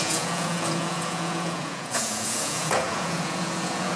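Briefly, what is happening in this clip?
Rear-loader garbage truck's engine and hydraulics running while the rear lifter tips a wheeled bin.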